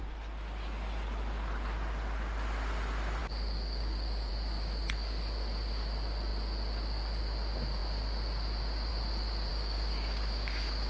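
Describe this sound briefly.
Steady rush of a shallow river with a deep constant hum under it, and a steady high insect trill for most of the first two-thirds.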